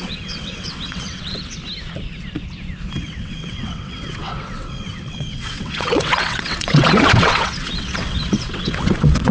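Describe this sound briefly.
Birds singing in the background.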